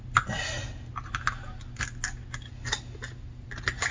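Masking tape being picked at and peeled off a freshly powder-coated engine cylinder: faint crinkling and tearing with small scattered clicks, and one longer rip about half a second in.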